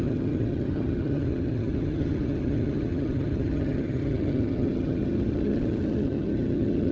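Sport motorcycle's engine running at a steady cruising speed while riding along a road, a constant drone.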